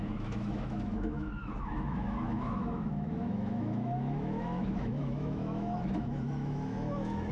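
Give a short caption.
Subaru Impreza WRX STI rally car's turbocharged flat-four engine under hard throttle.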